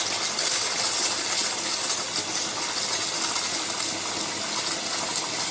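A water tap running steadily, water gushing out in an even stream.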